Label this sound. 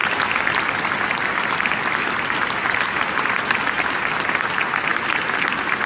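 applause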